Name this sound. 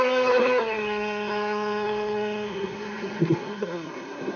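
RC airplane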